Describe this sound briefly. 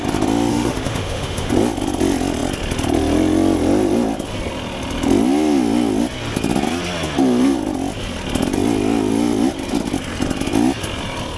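KTM 250 dirt bike engine revving up and falling back again and again.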